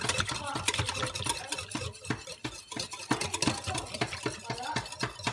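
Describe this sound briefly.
Wire whisk beating egg and milk in a glass mixing bowl, its wires clicking rapidly and rhythmically against the glass.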